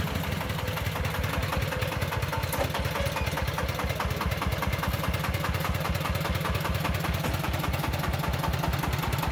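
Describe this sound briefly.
A công nông's single-cylinder diesel engine (the motor of a homemade three-wheeled farm truck) running with a steady, rapid chugging.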